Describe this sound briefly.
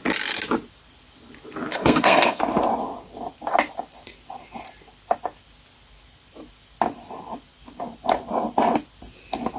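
Metal parts of an antique seed planter's drive shaft being handled and fitted together: irregular clinks, clicks and knocks, with short scraping and rubbing as a bevel gear, spring, collar and lever slide onto and turn on the steel shaft.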